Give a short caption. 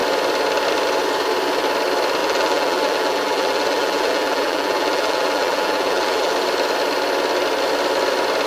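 Film projector running steadily, its motor and mechanism giving an even, unchanging whir with a few fixed tones.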